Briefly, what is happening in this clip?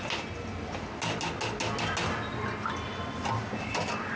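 Small plastic strainer tapped against the rim of a glass jar, sharp clicking knocks in two quick runs with a few softer ones after, shaking the last strained ghee out of the browned residue into the jar.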